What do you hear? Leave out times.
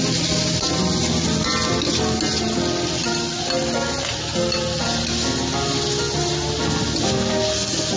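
Minced garlic and shallot paste frying in oil in a wok, with a steady sizzle, as tomato, spring onion and chicken are stirred in. A metal spatula scrapes and taps against the wok again and again.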